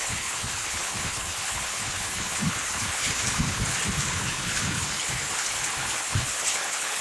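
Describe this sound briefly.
N-gauge KATO model trains running on layout track: a steady high hiss of wheels on rails and small motors.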